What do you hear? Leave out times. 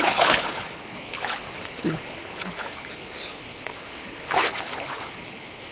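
Water splashing and sloshing as a carp thrashes at the surface beside a landing net in shallow water.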